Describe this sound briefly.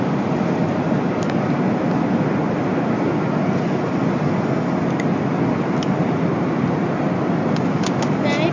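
Airliner cabin noise at cruising altitude: a steady, even rumble of engines and airflow that holds at one level throughout.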